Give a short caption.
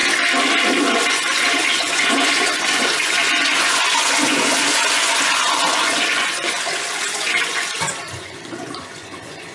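A 1957 Standard Modernus toilet flushing: a faint click.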